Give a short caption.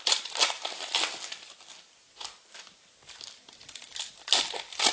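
Foil trading-card pack wrappers being torn open and crinkled by hand, in about six bursts of crinkling with sharp crackles and short quiet gaps between them.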